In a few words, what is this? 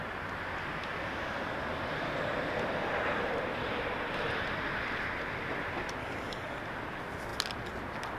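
traffic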